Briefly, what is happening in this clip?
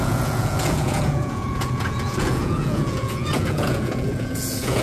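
Natural-gas garbage truck running at the curb while collecting recycling carts. Its engine revs up and down, with a whine that rises and falls, and there are several sharp knocks and bangs along the way.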